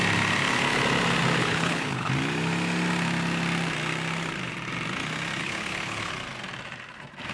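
Corded Black & Decker reciprocating saw cutting an access hole into the foam-filled seat of a small boat. The motor speed sags and picks back up a few times, and the cutting eases off briefly near the end before starting again.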